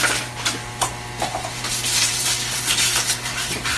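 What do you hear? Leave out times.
Light rustling, taps and clicks of plastic mixing cups and small items being handled on a wooden workbench, over a steady low mains hum.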